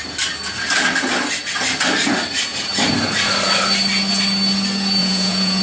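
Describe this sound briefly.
Roll forming machine running, a steel channel profile feeding through its forming rolls with a metallic squeal and a steady high whine. Scattered clicks and knocks run throughout.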